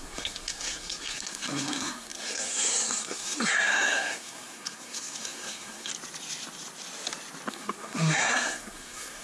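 Scattered small clicks and rattles of hands working wiring connectors in an engine bay, with two short breathy sounds from the mechanic about four and eight seconds in.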